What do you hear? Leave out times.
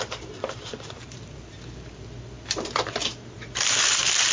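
Wrapper of a trading-card pack being torn open and crinkled: a few faint rustles.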